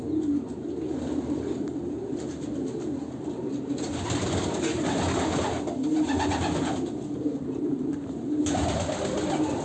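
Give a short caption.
A flock of racing pigeons cooing continuously, many overlapping coos.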